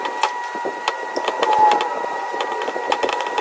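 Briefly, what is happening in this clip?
Rubber valve cover gasket being handled and pressed into the groove of an engine valve cover on a workbench: scattered light clicks and taps.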